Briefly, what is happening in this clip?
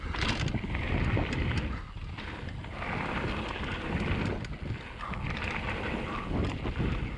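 Mountain bike riding fast down a gravel and dirt trail: wind buffeting the microphone over steady tyre noise on loose stones, with many small clicks and rattles from the bike.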